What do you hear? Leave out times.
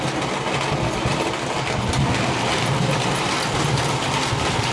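Postwar Lionel toy steam locomotive and its train of cars running on metal three-rail track: a steady rattling run of motor and wheels with many small clicks.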